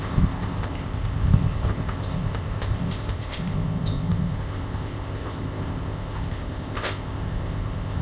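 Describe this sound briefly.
Cummins L9 Euro 6 diesel engine of an ADL Enviro500 MMC double-decker bus, heard from on board.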